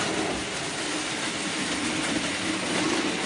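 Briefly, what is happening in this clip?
Vintage Märklin model trains running on stamped metal track: a continuous mechanical running and rattling sound that swells and eases a little.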